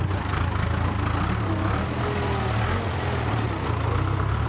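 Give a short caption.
Case backhoe's diesel engine running steadily while plowing snow, the sound changing abruptly at each cut between shots.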